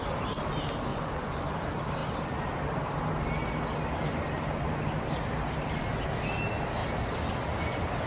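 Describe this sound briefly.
Street ambience: a steady hum of traffic with faint short bird chirps now and then.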